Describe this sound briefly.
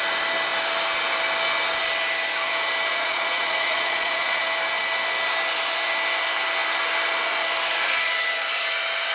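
Handheld hair dryer blowing steadily, a rush of air with a steady whine on top.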